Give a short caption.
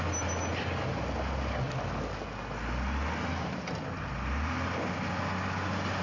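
2006 Cat 924G wheel loader's diesel engine running as the loader drives around on gravel, revving up and falling back several times. A few short sharp knocks come through over it.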